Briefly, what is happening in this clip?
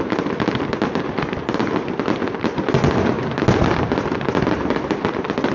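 Fireworks display.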